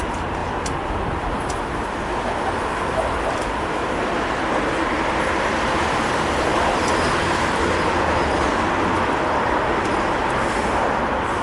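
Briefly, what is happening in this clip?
Steady rush of wind over a bike-mounted action camera's microphone while riding at speed, mixed with motor traffic on the bridge roadway alongside.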